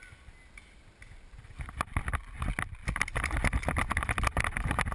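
Movement noise from a body-worn camera as its wearer runs through grass. After a quieter start, dense rapid rattling and rustling sets in about two seconds in, with rumbling wind on the microphone.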